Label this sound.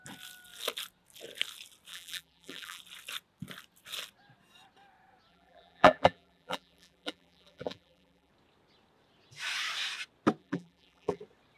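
hand mixing food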